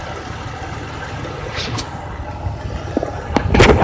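Older Chrysler's engine running steadily with a low rumble under the open hood, a small click about two seconds in, then a sudden sharp noise near the end: something in the engine bay just made a weird noise.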